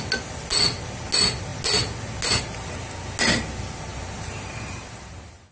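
Sharp metallic taps on a rack-and-pinion steering housing and its shaft while new engineering-plastic bushings are fitted, about seven in all, roughly two a second. They stop a little past halfway.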